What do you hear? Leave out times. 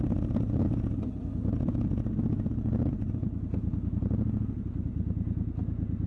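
Triumph Scrambler 1200 XC's 1200 cc parallel-twin engine idling.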